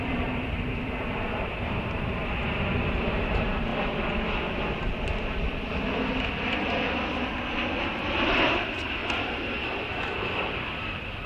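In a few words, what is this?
aircraft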